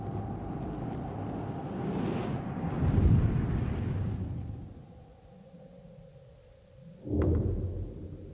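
Film soundtrack of a boxing knockdown: a low rumbling swell with a thin held tone builds to a peak about three seconds in and then fades away. About seven seconds in comes one heavy hit with a short ring after it.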